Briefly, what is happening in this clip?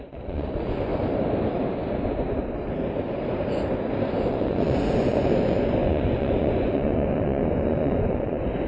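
Surf breaking and foam washing around the camera at the waterline: a steady, low rushing roar of waves close by.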